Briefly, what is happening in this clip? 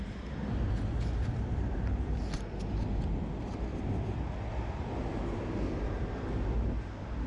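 City road traffic: a steady low rumble of car engines and road noise.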